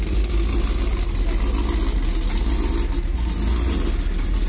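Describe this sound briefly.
Loud car-show din.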